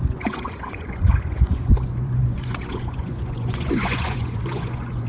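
A hooked blue catfish splashing and thrashing at the water's surface, with a few sharp knocks about one and a half seconds in and a louder splash past the middle, over a low steady hum.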